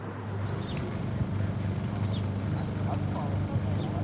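Outdoor background: a steady low hum that grows a little louder about a second in, with a few faint, short high chirps.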